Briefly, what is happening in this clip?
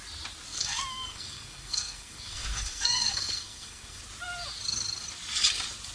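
Newborn kittens giving about three short, high-pitched mews while nursing, over a faint low purr.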